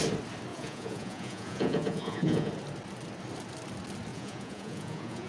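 A few light knocks and clicks from a flat tawa griddle being handled on a stove: one sharp knock at the start, then two shorter clicks about two seconds in, over a faint hiss.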